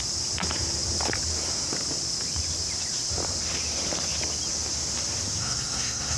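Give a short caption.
Steady high-pitched drone of insects in dry scrub.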